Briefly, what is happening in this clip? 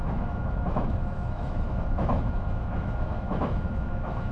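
Running sound aboard a JR East E129-series electric train car, KuMoHa E128-114, moving at a steady speed.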